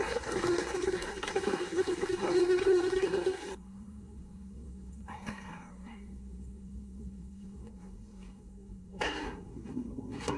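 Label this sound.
water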